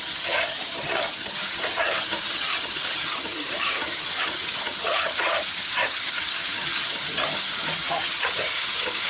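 Thawed shrimp and scrambled egg sizzling in a frying pan, with a spatula scraping and tapping against the pan as it stirs them in short, irregular strokes.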